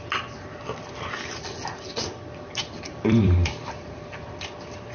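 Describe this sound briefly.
Close-up eating of a battered fried chicken leg: sharp bites and mouth smacks and clicks.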